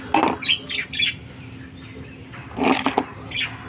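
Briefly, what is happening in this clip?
Small birds chirping on and off, with a few sharp knocks.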